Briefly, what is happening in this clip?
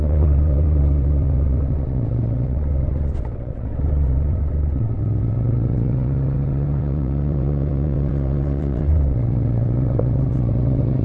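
Honda XL750 Transalp's 755 cc parallel-twin engine running steadily while the motorcycle cruises.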